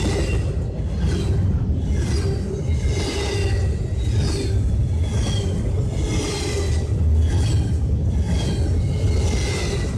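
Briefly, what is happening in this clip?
Double-stack container freight train passing close by: a loud, steady rumble of steel wheels on the rail.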